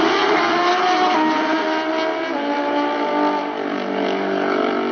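Two nitrous-injected drag-racing motorcycles at full throttle down the track, their engine notes climbing in pitch in steps as they pull through the gears. About two and a half seconds in the pitch drops and settles into steadier tones as the run ends and they come off the throttle.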